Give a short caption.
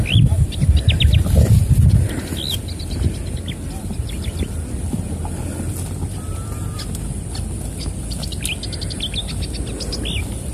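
Small birds chirping in short calls and quick trills, over a steady high insect drone.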